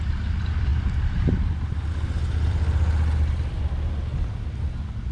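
Street traffic: a vehicle passing on the road, its noise swelling to its loudest about three seconds in and then fading.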